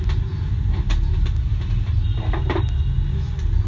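Light clicks and knocks of multimeter test probes and the meter being handled on a tabletop, with a short cluster of rattles about two and a half seconds in, over a steady low background rumble.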